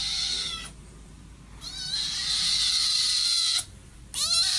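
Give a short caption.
Domestic cats meowing in three separate clips. First a long, loud, wavering yowl.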